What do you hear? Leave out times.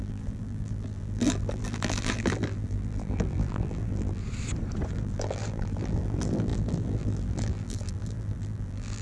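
Wind buffeting the microphone on open water.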